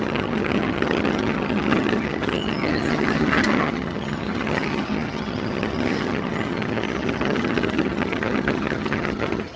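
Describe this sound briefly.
Mountain bike tyres rolling fast over a loose gravel trail: a continuous crunching crackle, with frequent clicks, knocks and rattles from the bike over stones and bumps.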